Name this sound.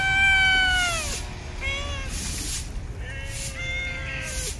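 cat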